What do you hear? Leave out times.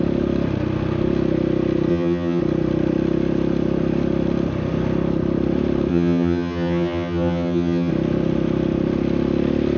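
Dirt bike engine running under load.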